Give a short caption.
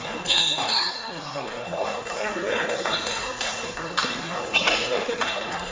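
Table tennis balls clicking off bats and tables from several rallies at once, an irregular patter of sharp hits, with voices in the background.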